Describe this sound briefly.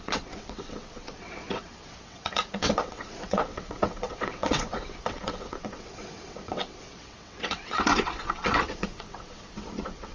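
Scattered clicks and taps of a small screwdriver and fingers working the mounting screws of a clear acrylic CPU water block on a motherboard, with a few louder knocks along the way.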